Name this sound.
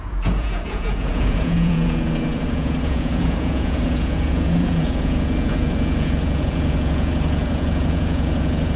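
bus engine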